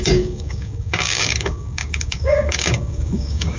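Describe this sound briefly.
Click-type torque wrench set at 120 foot-pounds clicking as lug nuts are tightened: the click that signals the set torque is reached.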